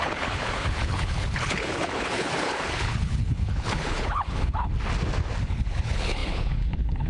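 Wind buffeting the microphone with small waves washing on a sandy shore, and a dog faintly barking at the sea in the background about four seconds in.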